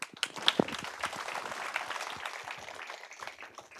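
Audience applauding: a dense patter of many hands clapping that starts suddenly and thins out near the end.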